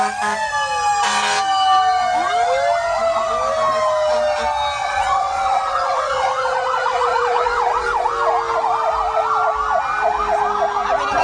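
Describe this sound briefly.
Many fire truck sirens sounding at once, their wails and yelps overlapping, with one long tone sliding slowly down in pitch.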